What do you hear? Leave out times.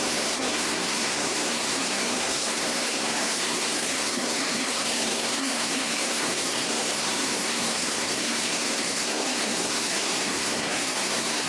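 Three-phase 20 HP UPVC column pipe grinder running under load, a loud, steady grinding noise as it chops pipe pieces into granules, with a few sharp cracks as pieces are struck by the blades.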